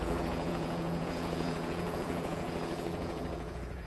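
Steady rotor hum with a fast flutter, slowly fading.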